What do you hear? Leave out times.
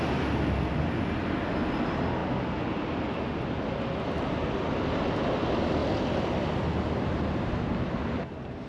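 Road traffic passing close by: vehicle engines and tyre noise.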